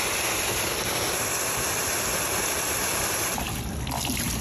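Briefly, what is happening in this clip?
Shop vac running, its hose sucking water out of a flooded car's floor.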